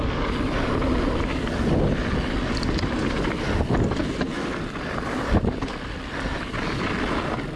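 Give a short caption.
Giant Trance X 2 full-suspension mountain bike descending fast on dirt singletrack, heard from a camera mounted on the rider or bike. Wind buffets the microphone over a constant rush of tyres on dirt and gravel, with frequent knocks and clatters as the bike rattles over bumps.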